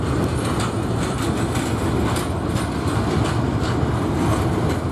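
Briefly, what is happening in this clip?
A train passing on the track: a steady rumble of wheels on rail, with a stream of quick clicks as the wheels cross rail joints.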